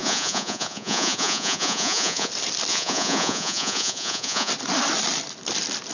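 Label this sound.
wax paper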